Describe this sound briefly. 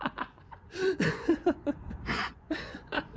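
A man laughing hard in a string of short breathy bursts and giggles.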